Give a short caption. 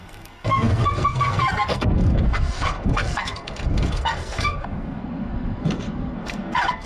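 A trials bike hopping across large rocks: repeated sharp knocks of tyres and rims landing on stone, with short high squeals, over a low wind rumble on the microphone.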